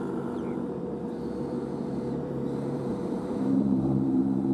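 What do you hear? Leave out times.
Heavy Scania truck diesel engines working steadily under load as they haul a crawler crane on lowbed trailers past at slow speed.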